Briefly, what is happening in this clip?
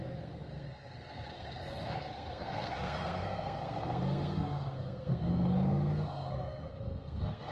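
Iveco TurboStar V8 diesel truck engines with open exhaust pipes accelerating hard, loud, the engine note climbing again and again.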